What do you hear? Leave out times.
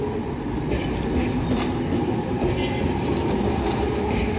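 Alexandria Raml line electric trams running past on street track.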